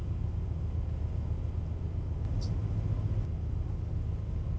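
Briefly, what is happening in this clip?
Steady low drone of a moored ship's machinery running, its engine or generator humming at an even pitch.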